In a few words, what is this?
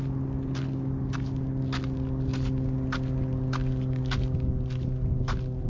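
footsteps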